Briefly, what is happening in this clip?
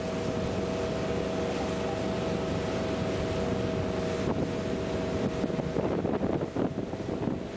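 Tow boat's engine running steadily at speed, with the wake rushing behind and wind gusting across the microphone.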